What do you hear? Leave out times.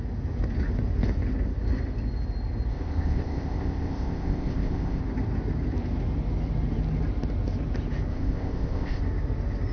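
Cabin noise inside a moving MAZ-216 city bus: a steady low rumble of engine and road, with a few faint clicks.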